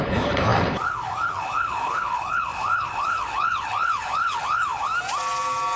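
A loud rumbling noise cuts off about half a second in, giving way to an emergency vehicle's siren wailing in fast rising-and-falling sweeps, about two and a half a second. Near the end the siren gives way to a steady horn blaring.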